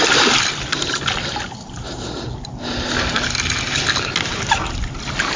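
A spinning reel being cranked while a hooked bowfin is hauled in through weedy shallow water, with water trickling and sloshing around it. There is a single sharp click about four and a half seconds in.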